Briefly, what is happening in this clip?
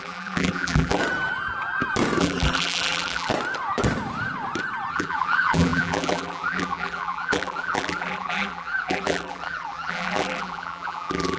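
Emergency vehicle sirens wailing and yelping, several at once, with fireworks going off in many sharp bangs through the first two-thirds. After the bangs stop, the sirens carry on under a steadily louder rushing noise.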